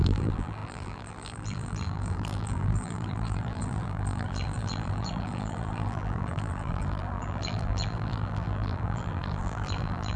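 Small birds chirping in short, repeated calls over a steady low rumble, with a brief louder burst of low noise just after the start.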